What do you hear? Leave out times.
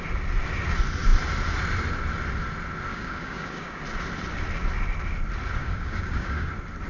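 Wind rushing over the camera's microphone as the skier runs downhill, a heavy low rumble, with the hiss and scrape of skis over snow.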